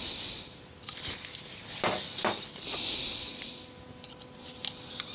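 Metal tools and parts handled while a retaining ring (circlip) is worked off the saw's gear shaft: two sharp metallic clicks about half a second apart near the middle, with light rubbing and a few small ticks around them.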